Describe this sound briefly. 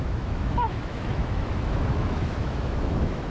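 Ocean surf washing on a beach, with wind buffeting the microphone as a steady low rumble.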